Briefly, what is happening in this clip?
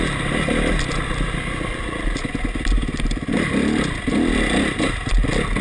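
A Honda CRF250R enduro dirt bike's single-cylinder four-stroke engine, heard from on the bike as it is ridden along a rough trail.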